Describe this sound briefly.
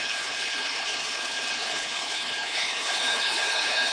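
A 1,500-watt Mastercraft heat gun running steadily, its fan blowing 500 °C air onto a raw steak, with a steady whine over the rush of air.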